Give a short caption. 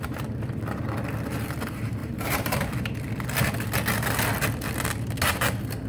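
Thin plastic film being peeled off a frozen-meal tray and crinkled, with a few sharp clicks and taps of the plastic tray and its cardboard box.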